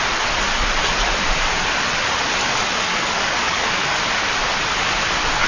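Steady rushing noise of running water, an even hiss with no bird calls standing out.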